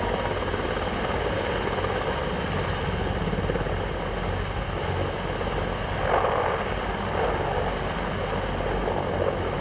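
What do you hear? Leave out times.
Mil Mi-26 heavy-lift helicopter running: a steady low rotor drone under a thin high turbine whine, swelling and easing a few times.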